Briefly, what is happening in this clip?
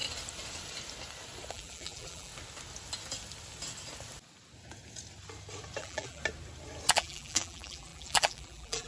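Banana flower fritters in besan batter deep-frying in hot oil in a kadai, a steady sizzle. A slotted metal ladle stirs them.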